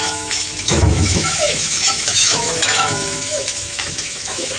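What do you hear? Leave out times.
Chopped onion, garlic and ginger sizzling as they are sautéed in hot oil in a wok.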